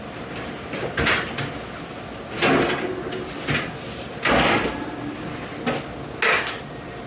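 Wall oven door opened and a metal baking sheet pulled out: a few separate knocks and scrapes, a heavy thud about halfway through as the oven door shuts, then a sharp clack as the tray is set down on the stone counter.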